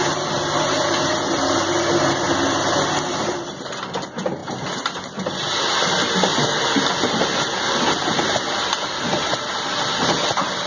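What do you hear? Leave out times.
A 1/2-inch rivet assembly machine running, with its rotary indexing dial and drive making a loud, dense mechanical noise over a steady hum.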